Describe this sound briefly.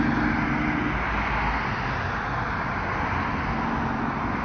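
A vehicle passing on a nearby road.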